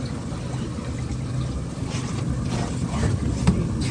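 Swamp tour boat's engine idling with a low steady hum, and a short sharp knock about three and a half seconds in.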